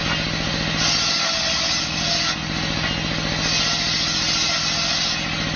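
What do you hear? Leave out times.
Belt-driven circular saw bench ripping waru wood, its stationary engine running steadily underneath.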